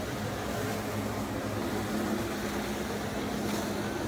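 Steady drone of a watercraft engine running at constant speed: a low hum held at two steady pitches over an even rushing hiss.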